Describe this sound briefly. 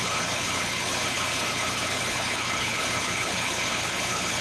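CNC rotating-wire saw running, its spinning wire cutting through a slab of rock wool: a steady machine whine of several held tones over a low hum.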